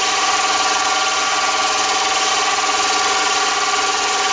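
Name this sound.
lathe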